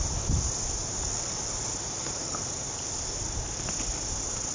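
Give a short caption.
Insects chirring steadily, a constant high-pitched hiss.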